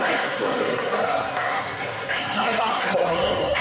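Basketball game sound in a gym: indistinct shouting and chatter from players and spectators, with short high sneaker squeaks on the hardwood court and a ball bouncing.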